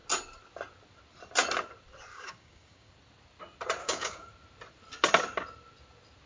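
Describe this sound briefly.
Pearl Metal black metal stacking rack being unfolded and stacked: its wire legs and metal top knock together and against the wooden table in irregular clanks and clinks with short ringing.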